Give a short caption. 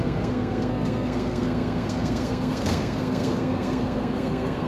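Volvo B7TL double-decker bus heard from inside while driving, its drivetrain giving a loud steady whine, the 'Hoover' sound, that drifts slowly in pitch over the running noise, with the odd short rattle from the body.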